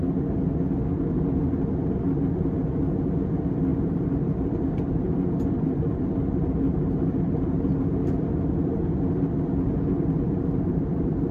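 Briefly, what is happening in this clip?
Jet airliner cabin noise in cruise: a steady, unbroken drone of the engines and the air rushing past the fuselage, heard from inside the cabin at a window seat.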